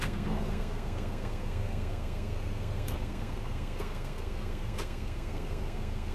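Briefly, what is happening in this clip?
The Kia Carnival's 2.9-litre turbo diesel idling, a steady low rumble heard from inside the cabin, with a few light clicks along the way.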